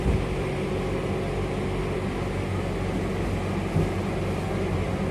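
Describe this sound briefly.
Electric stand-up forklift working a pallet: a steady low motor hum over a loud continuous machine noise.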